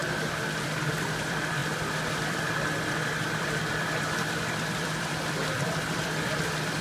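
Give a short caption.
Water-treatment equipment running steadily in a shop: a constant low hum under a rushing, flowing-water noise.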